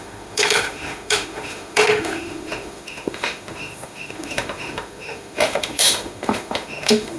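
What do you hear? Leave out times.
Irregular clicks and knocks of a blender's parts and tools being handled during repair.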